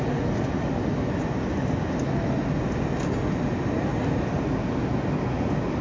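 Steady low rumble inside the cabin of an Airbus A321-231 airliner, the noise of its IAE V2500 engines and rushing air during the landing, holding an even level throughout.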